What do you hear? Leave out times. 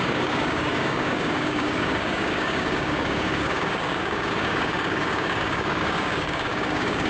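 Belt-driven forage chopper-grinder running under power from its engine, grinding corn stalks and husks: a steady loud mechanical noise with a dense rapid rattle over the engine's drone.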